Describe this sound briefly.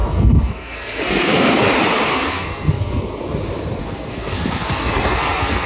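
Wind buffeting the microphone outdoors.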